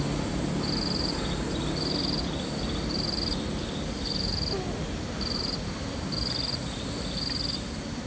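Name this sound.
insect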